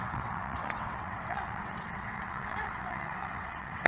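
Hoofbeats of a saddled horse on soft dirt as it lopes in circles on a lunge line, an irregular run of low thuds.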